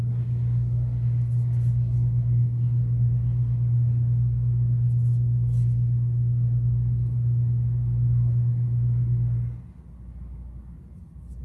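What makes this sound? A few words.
hum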